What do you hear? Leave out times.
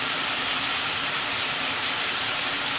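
Beef liver with sweet peppers and onions sizzling steadily in a frying pan.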